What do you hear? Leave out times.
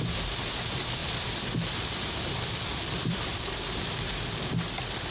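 Car windshield wipers sweeping.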